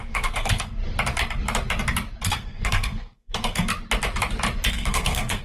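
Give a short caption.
Fast, continuous typing on a custom mechanical keyboard (YMDK Wings hotswap board with Akko Jelly Black linear switches and Akko Neon keycaps): a dense run of key clacks.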